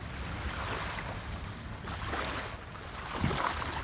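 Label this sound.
waves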